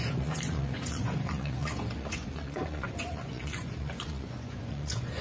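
Close-miked chewing of noodles: wet mouth clicks and smacks. A single sharper click sounds about two and a half seconds in, and a low steady hum runs underneath.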